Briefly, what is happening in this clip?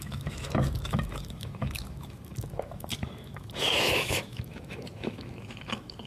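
Close-miked ASMR eating sounds: chewing mutton biryani and samosa eaten by hand.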